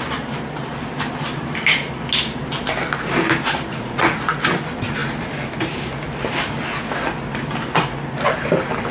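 Scattered small clicks, taps and rustles of airbrush-kit parts being packed back into a rigid cardboard box and its lid being handled, over a steady low hum.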